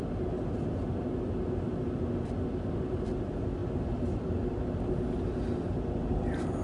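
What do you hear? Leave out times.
Steady road and engine noise inside a moving car's cabin at expressway speed: an even low rumble with a faint hum.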